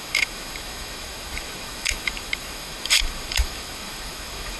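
Metal clicks from an old hunting rifle being loaded by hand: a small click near the start, a sharp click about two seconds in, then a short rattle and a final click about a second later.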